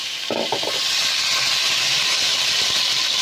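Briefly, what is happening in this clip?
Diced potatoes, carrots and bell pepper tipped into hot oil in a stainless steel pot, setting off a sudden loud sizzle at once.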